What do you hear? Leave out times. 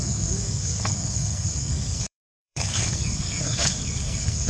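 Steady high-pitched drone of insects, with low rumbling noise underneath and a few faint chirps.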